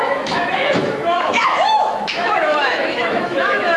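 Voices talking and calling out over several hard knocks from a foosball game, the ball and rod men striking against the wooden table.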